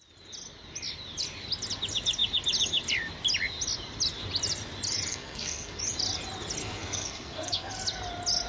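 Birds chirping and calling at dawn: many short chirps and falling notes, including a quick run of repeated notes about two seconds in. A faint long, drawn-out call joins in for the last few seconds.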